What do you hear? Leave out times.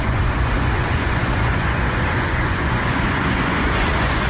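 Jet airliner landing, its engines a steady roar mixed with road traffic noise.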